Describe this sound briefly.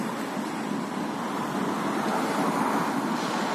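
Steady road traffic noise, an even rush that swells and eases slowly.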